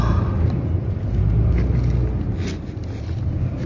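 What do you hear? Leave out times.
Steady low mechanical rumble, with a few sharp metal clicks and taps from hand tools worked on a hydraulic directional valve body.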